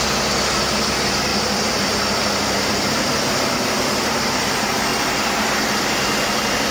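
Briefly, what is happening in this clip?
Cummins X15 inline six-cylinder diesel engine on a test stand, running steadily.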